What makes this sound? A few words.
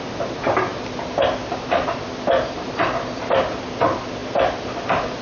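floor jack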